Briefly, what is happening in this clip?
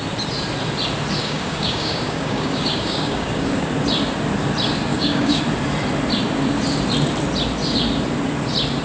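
Sparrows chirping.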